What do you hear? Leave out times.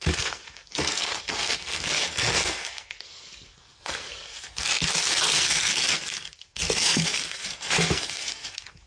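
Tissue paper in a shoebox crinkling and rustling in irregular bursts as it is handled, with a few sharp knocks.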